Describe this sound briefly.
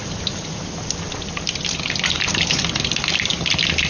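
Tempura-battered chicken wings deep-frying in hot oil.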